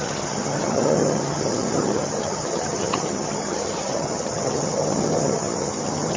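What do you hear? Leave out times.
A steady, high-pitched chorus of insects with no break, over a low, even hum of distant city noise.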